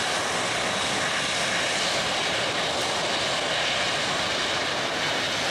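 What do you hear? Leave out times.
A Boeing 747-400's four turbofan engines running with a steady high whine and lower engine tones as the jet taxis.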